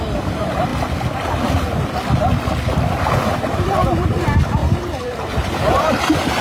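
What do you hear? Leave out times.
Shallow, muddy water sloshing and splashing around elephants as they wade and bathe, in uneven surges.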